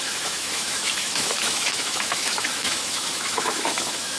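Spring water trickling and splashing down a rock face, a steady wash of water noise with scattered sharp drips.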